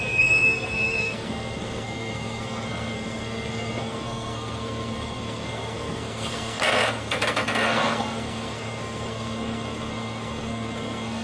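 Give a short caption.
Wheel loader's diesel engine running steadily as it lifts big bags with a jib attachment.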